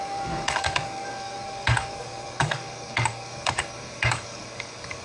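Computer keyboard being typed on slowly: about a dozen sharp, irregularly spaced keystrokes, some in quick pairs. They start about half a second in and stop well before the end.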